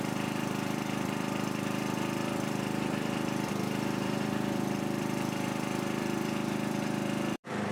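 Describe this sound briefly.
Briggs & Stratton 11 HP lawn-tractor engine being started.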